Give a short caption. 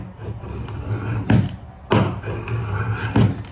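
Shave hook scraping the oxidised surface off sheet lead, cleaning it for welding, with about six sharp knocks and scrapes spaced through the strokes.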